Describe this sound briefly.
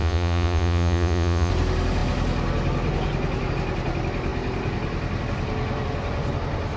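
Engine of a slow-moving parade float's vehicle, running steadily with a low hum.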